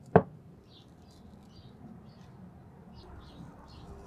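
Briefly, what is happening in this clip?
Tape being wrapped and pressed by hand onto small metal vise parts.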